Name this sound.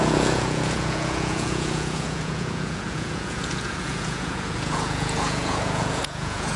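vehicle engine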